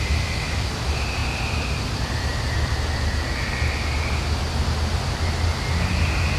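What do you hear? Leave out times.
Outdoor night ambience.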